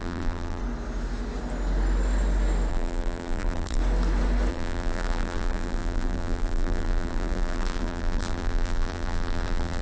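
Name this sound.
bus engine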